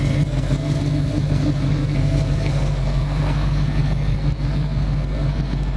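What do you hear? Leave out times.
1979 Pontiac Firebird Trans Am's brand-new 6.6-litre V8 idling smoothly and steadily.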